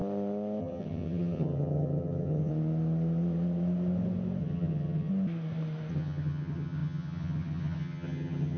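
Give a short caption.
Škoda Felicia rally car's engine revving hard through the gears on gravel, its note climbing and dropping sharply with each change, with tyre noise on the loose surface.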